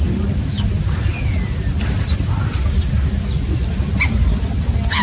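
Sparrows chirping: short, high, falling chirps, a few scattered at first and coming closer together near the end, over a low steady rumble.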